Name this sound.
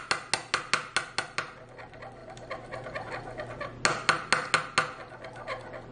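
fork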